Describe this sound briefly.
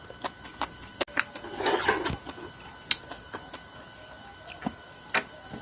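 Chewing and wet mouth clicks from eating tteokbokki noodles, picked up by a lapel mic, with sharp irregular clicks of chopsticks and food.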